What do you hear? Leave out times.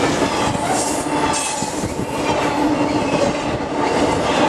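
Double-stack intermodal freight train rolling past close by on a steel deck bridge.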